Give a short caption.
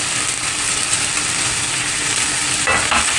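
Chicken livers sizzling steadily as they fry in a stainless steel pan.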